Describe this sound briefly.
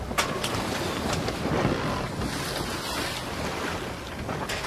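Wind buffeting the microphone over the wash of open water, with a few sharp knocks.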